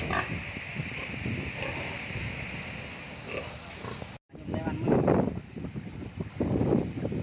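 Domestic pigs in pens grunting and calling. After an abrupt cut about halfway through, louder irregular splashing and sloshing of moving water follows.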